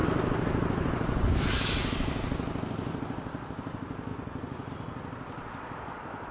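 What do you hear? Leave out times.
Road traffic.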